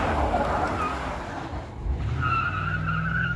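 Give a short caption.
Dodge Durango V8 and Infiniti QX4 V6 engines revving hard through rocking-horse burnouts, with tyres spinning and squealing on wet pavement.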